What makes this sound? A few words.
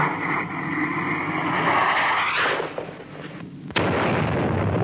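explosion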